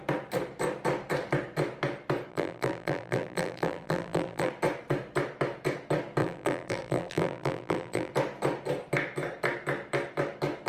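Rapid, even light taps of a flat steel tool against a saw-cut brick, about five a second, knocking out the thin slices of brick left between the saw cuts.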